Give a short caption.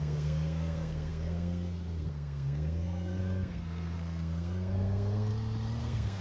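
Jeep Wrangler engine pulling hard as the Jeep drives out of shallow lake water and up a sandy bank.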